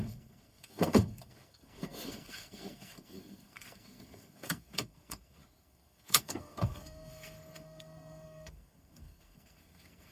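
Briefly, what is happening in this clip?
Scattered clicks, taps and knocks of someone handling things inside a car's cabin.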